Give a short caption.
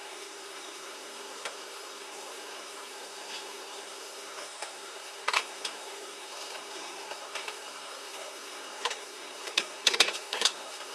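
Thick wooden boards being handled on a workbench.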